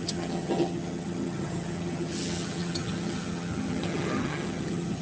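A steady low mechanical hum, with a few light clinks of a metal spoon and fork against the plate.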